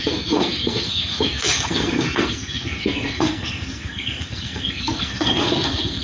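Pond water splashing and sloshing as a man wades and pushes a bamboo pole into the water, with several sharp, irregular splashes or knocks in the first few seconds. Birds chirp faintly behind.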